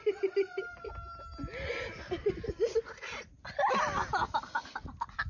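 Children laughing in quick repeated bursts, rising to a louder stretch of laughter about three and a half seconds in.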